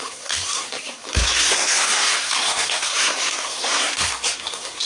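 Meal-table handling noises: a few light clicks, a dull thump about a second in, then a rustling hiss that fades over about two seconds, with scattered small clicks as food is handled.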